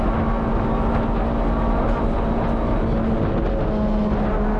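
Rally car engine running hard, heard from inside the cabin, a steady loud note that breaks off briefly about three and a half seconds in and picks up again.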